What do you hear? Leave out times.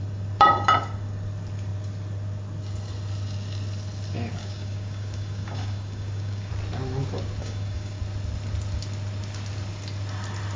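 Rolled, string-tied rabbit saddle searing in hot oil in a frying pan on a gas burner, sizzling.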